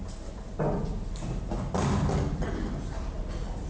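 Footsteps and a few knocks as a performer moves about the stage, the loudest a single sharp knock about two seconds in.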